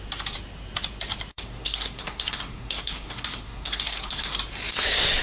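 Typing on a computer keyboard: a run of quick key clicks in short bursts, then one louder, sharper click near the end followed by a brief hiss.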